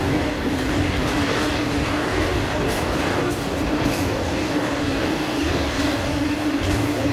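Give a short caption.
A Norfolk Southern intermodal freight train headed by five diesel-electric locomotives approaches and passes.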